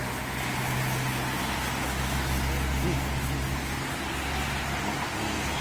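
Road traffic: a passing motor vehicle's low engine hum, strongest through the first few seconds and easing off about four seconds in.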